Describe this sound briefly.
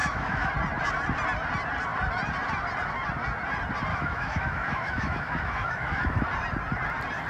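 A large flock of geese calling in flight: a dense, continuous chorus of many overlapping honks at an even level.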